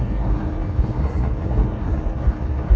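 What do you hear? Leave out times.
Inside a moving car on a snow-covered road.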